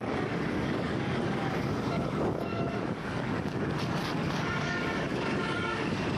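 Loud traffic and wind noise from a moving vehicle on a busy road, with several short car-horn honks in the second half.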